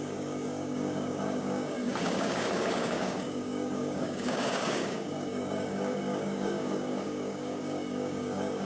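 Sewing machine stitching piping onto a neckline in three short runs: near the start, about two seconds in, and about four and a half seconds in. A steady motor hum runs underneath.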